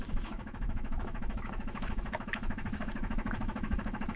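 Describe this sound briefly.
Small boat engine idling with a steady, fast pulse, with a few sharp clicks and knocks over it.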